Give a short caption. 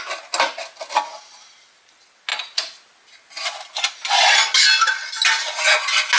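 Pressed-steel parts of a Tonka toy dump truck being handled and pulled apart by hand: irregular clinks, rattles and scraping of sheet metal against metal, in bursts.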